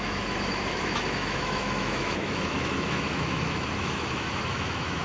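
Bus engine idling with a steady hum.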